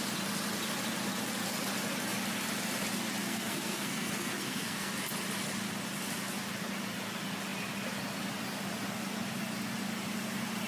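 Steady outdoor background noise: an unbroken low hum with an even hiss over it, and no distinct calls or knocks.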